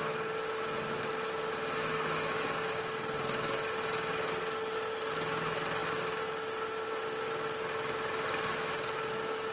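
Vertical milling machine running an end mill through weld buildup on a connecting rod, milling the weld down to see whether enough metal was built up. A steady whine that holds one pitch, over the noise of the cut.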